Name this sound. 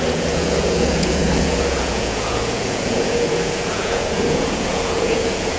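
wind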